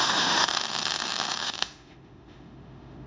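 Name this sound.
MIG welder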